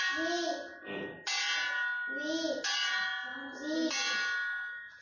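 A stainless steel plate struck with a thin stick and used as a bell: four ringing clangs about a second and a half apart, each left to ring out.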